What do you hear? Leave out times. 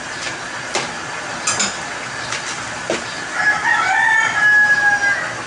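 Several light metal clinks of a spoon against a stainless steel frying pan as the pan is stirred.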